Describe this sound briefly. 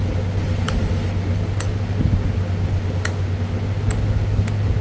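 Pressure flaking a Florida coral arrowhead.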